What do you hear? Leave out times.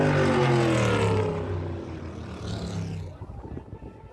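Drag racing car engine at high revs.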